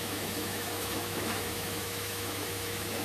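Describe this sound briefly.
Steady electrical hum with an even whooshing noise from a running machine.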